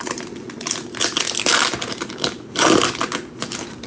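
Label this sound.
card pack wrapper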